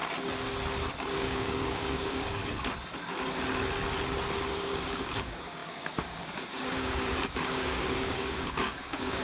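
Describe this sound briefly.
Milling machine with an end mill cutting steel: an uneven machining noise with a faint steady hum.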